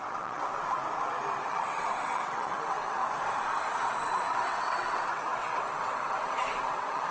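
A model diesel locomotive hauling coaches along the layout's track, heard over a steady, even background din.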